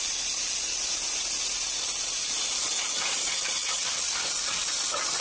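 Waterjet cutting stream hissing steadily at low pressure as it fires into a plastic coffee pod, with light spattering from about halfway in.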